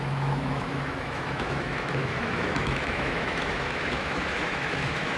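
Hornby Class 390 Pendolino model train running along the track: a steady whirring rumble of its motor and wheels on the rails, growing louder as it comes closer, with a few clicks about two and a half seconds in.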